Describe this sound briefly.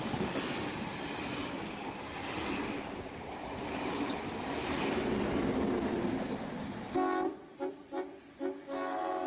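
Steam locomotive 3801's heritage train passing through a station at speed.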